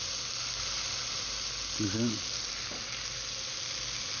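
Monkfish pieces searing in an oiled grill pan: a steady sizzle. The fish is part-cooked on its first side, not yet flipped.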